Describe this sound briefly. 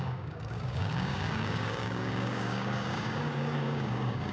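Modified full-size demolition derby cars' engines revving hard over and over.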